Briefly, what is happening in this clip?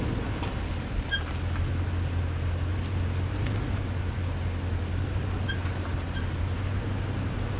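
2018 Toyota Tundra's V8 engine running at low speed on a rough dirt trail.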